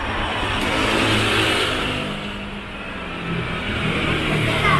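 Claw crane machine's motors whirring as the claw drops onto a boxed prize and grips it, over a steady arcade hiss. A short falling tone comes near the end.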